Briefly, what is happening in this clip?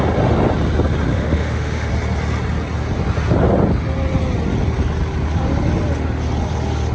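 Wind buffeting a phone microphone over a steady low rumble, the sound of travelling along a road in the open air.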